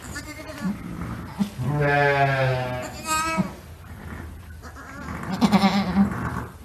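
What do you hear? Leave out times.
Ewe in labour bleating several times.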